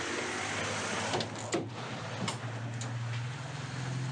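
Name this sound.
emergency vehicle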